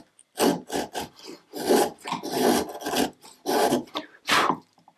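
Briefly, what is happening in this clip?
Hand chisel paring wood, cutting thin shavings along the shoulder of a tenon in short, irregular scraping strokes.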